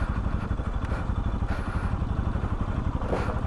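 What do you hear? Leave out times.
Bajaj motorcycle's single-cylinder engine running steadily at low revs, with scattered knocks and rattles from the bike jolting over a rough dirt track.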